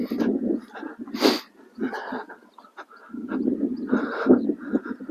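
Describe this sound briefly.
Footsteps of a man and the hooves of a young Connemara horse crunching on a gravelly sand arena surface as he leads it, in irregular scuffs.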